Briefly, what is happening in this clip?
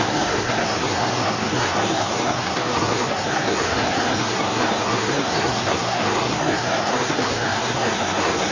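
Small forest stream rushing and splashing down a series of little cascades over rocks: a steady, unbroken rush of water.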